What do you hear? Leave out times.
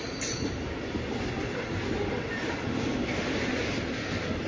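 Container freight train wagons rolling past, a steady rumble and clatter of wheels over the rails.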